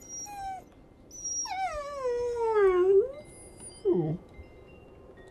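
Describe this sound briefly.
Siberian husky whimpering: a short high whine.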